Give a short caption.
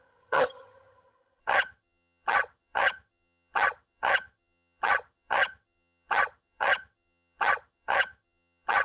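A dog barking over and over, each bark trailing off in an echo.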